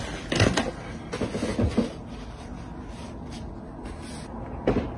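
A few soft knocks and clatters of small objects being handled on a table, bunched in the first two seconds, with one more near the end.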